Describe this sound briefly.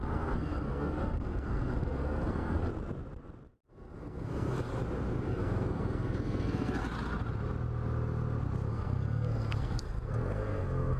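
Yamaha TMAX maxi-scooter's parallel-twin engine running steadily while riding, with wind noise on the microphone.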